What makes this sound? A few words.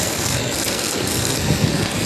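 wind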